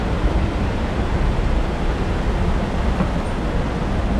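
Steady street ambience: a low, even rumble of passing traffic, with no distinct events.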